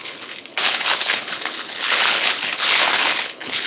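Clear plastic wrapping crinkling loudly as it is pulled off a pair of canvas posters. It starts about a second in, with a short lull near the end.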